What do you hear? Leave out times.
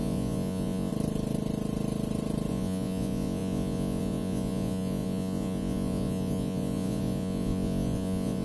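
A fishing boat's engine running steadily at an even, unchanging pace.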